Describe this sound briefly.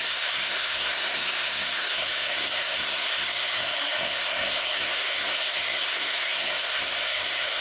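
A 220 V electric chainsaw running steadily while cutting into a stone block, a continuous whine with the chain grinding through the stone.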